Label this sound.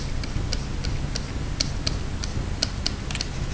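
clicking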